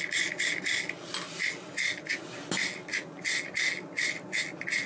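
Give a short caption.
Small metal parts of a round baitcasting reel clicking and rubbing as it is handled during disassembly.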